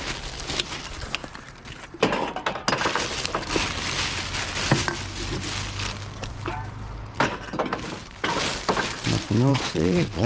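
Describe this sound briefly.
Rummaging through a plastic garbage bag in a wheelie bin: the bag rustles and crinkles while glass bottles and aluminium drink cans clink and knock as they are picked out.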